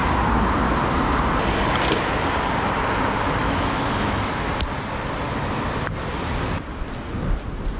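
Steady road traffic noise from passing cars on the highway, which drops and thins about seven seconds in. Two sharp clicks sound over it, about five and six seconds in.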